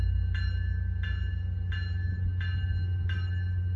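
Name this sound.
train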